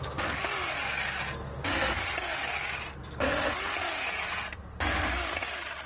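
Saker 4-inch 20-volt cordless mini electric chainsaw slicing thin rounds off a small oak log. It runs in about five bursts of a second or so, each with a short pause between, and stops near the end.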